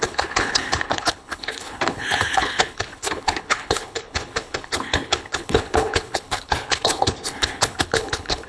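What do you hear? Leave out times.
A hand tamper pounding salted, shredded red cabbage in a stainless steel bowl.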